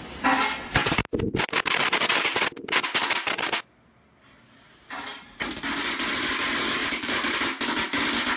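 A string of firecrackers going off indoors in a rapid, crackling run of pops starting about half a second in and dying down around three and a half seconds in, then another dense run of pops over the last few seconds.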